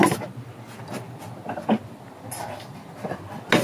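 A few sharp knocks and clicks of hand tools and a 2x4 being handled on a wooden workbench: a loud knock at the start, faint taps in the middle, and another sharp knock near the end.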